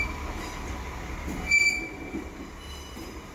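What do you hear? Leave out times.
Regional train rolling slowly past a platform with a steady low rumble, its wheels giving about six short, high-pitched squeals.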